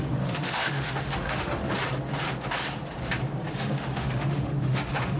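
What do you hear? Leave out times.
Peugeot 205 rally car's 1.9-litre engine running hard at speed, heard from inside the cabin, under a dense clatter of knocks and rattles from the road surface and car body.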